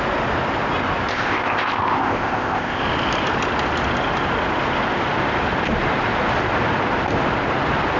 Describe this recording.
Recording of a bus engine stalled, birds flying and flapping, vehicles passing, car door opening, rollers on the sidewalk, distant group chatter, pedestrians walking, running child.